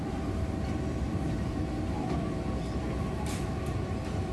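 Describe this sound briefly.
MTR Island Line M-Train heard from inside the car as it brakes into a station: wheel and running-gear rumble with the traction motors' whine falling steadily in pitch as the train slows to a stop, over a steady electrical hum.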